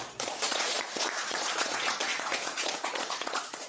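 Audience clapping, starting suddenly and dying away near the end.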